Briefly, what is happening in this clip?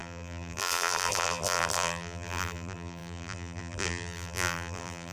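Paper packets of slate pencils being handled.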